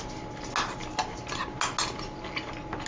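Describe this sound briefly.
Chopsticks and spoons clinking against ceramic bowls and plates at a meal, a dozen or so sharp, irregular clinks with quiet gaps between them, over a faint steady hum.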